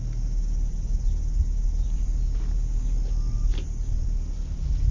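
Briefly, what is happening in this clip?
Outdoor garden ambience: a steady high-pitched insect chirring over a low steady hum.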